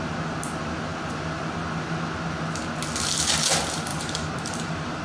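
Foil wrapper of a 2021-22 Contenders NBA trading-card pack being torn open by hand: a few faint crinkles, then a crackling, rustling tear that peaks just before three and a half seconds in, over a steady background hum.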